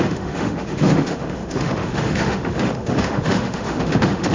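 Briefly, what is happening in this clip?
Steam-hauled open wagon running along the track behind a replica of the 1825 Locomotion engine, its wheels and running gear rattling and clattering steadily with irregular knocks.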